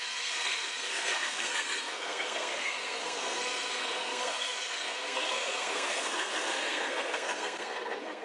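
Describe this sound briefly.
Freight train covered hopper cars rolling past, steel wheels rumbling on the rails with a steady high squeal from the wheels.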